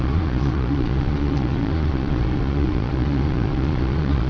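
Steady cabin drone of a jet airliner in its climb: engine hum and rushing airflow, loud and unchanging.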